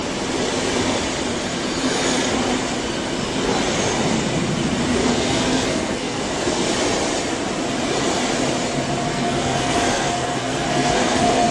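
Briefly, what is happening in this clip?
SBB double-deck intercity coaches rolling past close by along the platform.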